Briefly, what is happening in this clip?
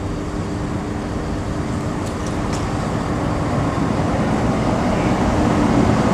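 Diesel multiple unit train arriving at a station platform, its engine and wheel rumble growing steadily louder as it approaches.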